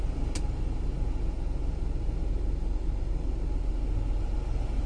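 2014 Volkswagen Polo petrol engine idling, heard from inside the cabin as a steady low rumble, with the climate-control blower running. A single click about half a second in.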